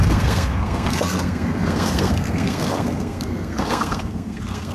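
Shallow lake water splashing and sloshing, with wind rumbling on the microphone. The sound is strongest at the start and slowly fades.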